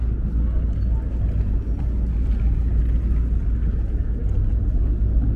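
Busy street ambience: a steady low rumble of city traffic, with faint crowd voices mixed in.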